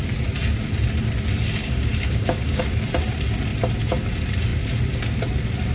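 Kimchi fried rice sizzling steadily in a hot wok while a silicone spatula stirs and presses it. A handful of short scrapes and taps of the spatula against the pan come in the middle, over a low steady rumble.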